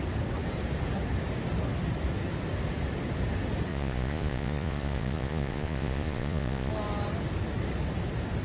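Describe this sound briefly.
Beas river in full flood: a steady, loud roar of rushing, churning water. Faint voices come through here and there.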